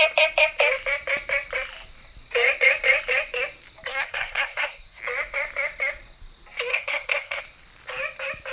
Frogs sound, small Ecological pool
Nantou County, Taiwan, 11 June 2015, 23:07